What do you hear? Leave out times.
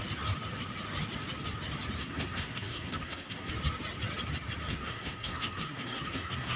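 Pitch sprinklers spraying water over the grass: a faint hiss with a fast, even ticking, over an uneven low rumble.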